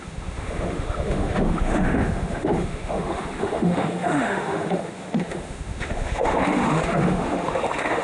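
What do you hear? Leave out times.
Paddle strokes working a Wenonah Prism Ultralight solo canoe through the water: irregular splashing and dripping, with a few sharp knocks.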